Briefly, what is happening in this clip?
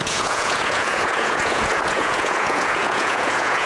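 Audience applauding.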